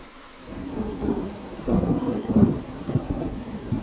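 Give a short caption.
Thunderstorm: a roll of thunder over steady rain.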